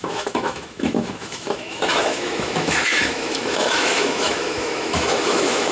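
Knocks, clicks and rubbing as a metal 48-port network switch is shifted about in its cardboard box. From about one and a half seconds in, a steady whir joins and runs on: the Ubiquiti EdgeSwitch's cooling fans starting as it powers up and boots.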